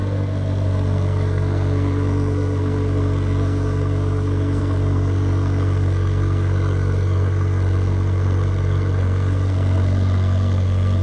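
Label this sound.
car engine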